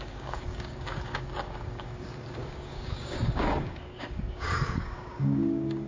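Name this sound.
car liftgate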